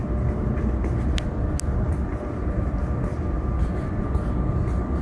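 Steady low rumble of wind buffeting the microphone on an open ship deck, with two short sharp clicks about a second and a half and one and a half seconds in.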